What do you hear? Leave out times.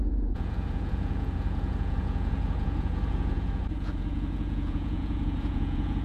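Jeep Wrangler 392's 6.4-litre V8 engine running and revving.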